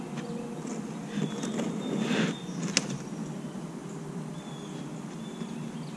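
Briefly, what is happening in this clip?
A kayak on a wheeled cart being rolled across grass and lifted onto a hitch-mounted truck bed extender.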